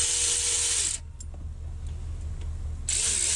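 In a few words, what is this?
power tool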